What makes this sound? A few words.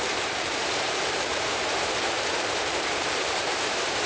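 rain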